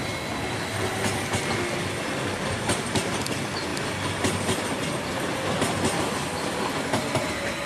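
A Leo Express Stadler FLIRT electric multiple unit passing, its wheels running over the rails with steady rolling noise and irregular clicks over rail joints and points.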